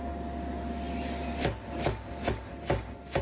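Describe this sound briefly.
Steam hammer striking a hot steel billet, over a steady low hum and a hiss.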